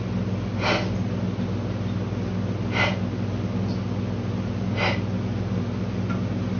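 A woman's short breaths out, three about two seconds apart, one on each pull of a single-arm row, over a steady low hum.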